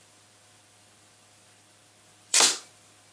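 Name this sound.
airsoft gun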